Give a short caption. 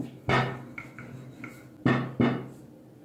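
Dough being rolled out with a wooden rolling pin on a silicone pastry mat over a wooden table: six sharp wooden knocks in three clusters, with quiet handling and rolling between them.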